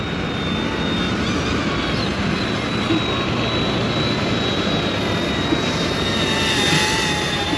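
Small ERA C159 remote-control helicopter in flight: a steady high-pitched electric motor and rotor whine over a rushing noise, the whine shifting slightly in pitch in the last couple of seconds.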